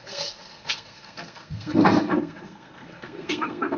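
Pigeon cooing: a low call about two seconds in and a softer one near the end, with scattered light clicks and rustles.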